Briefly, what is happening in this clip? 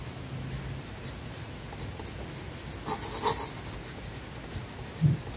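Graphite pencil writing on sketchbook paper: short, faint scratching strokes.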